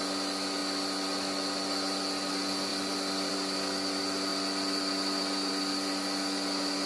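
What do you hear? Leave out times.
Electric pressure washer's motor running with a steady whine.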